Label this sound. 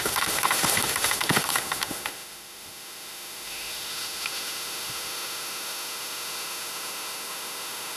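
footsteps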